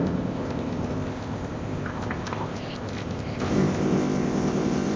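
Steady rush of river water below a dam spillway, with wind on the microphone; a few light ticks in the middle, and the rush grows a little louder near the end.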